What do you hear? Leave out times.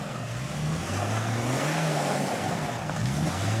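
Jeep Cherokee engine revving up and down repeatedly as it is driven through deep mud.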